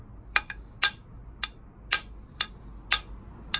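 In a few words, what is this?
hand plane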